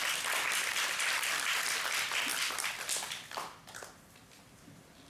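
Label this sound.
audience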